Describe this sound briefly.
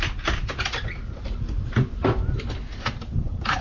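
Irregular clicks and knocks of the latches and hinged lid of a fibreglass deck console being handled and opened, over wind rumble on the microphone.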